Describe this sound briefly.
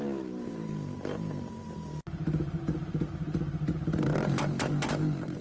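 Motorcycle engine on a dyno, heard close to its aftermarket exhaust silencer, winding down from high revs with a falling pitch.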